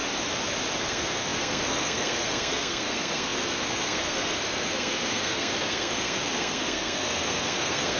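Waterfall pouring down a rock face into a pool below: a steady rushing of falling water.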